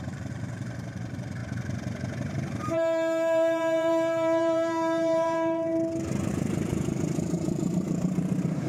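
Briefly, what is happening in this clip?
Diesel-electric locomotive hauling a passenger train past at close range, its engine running under the rolling rumble of the train.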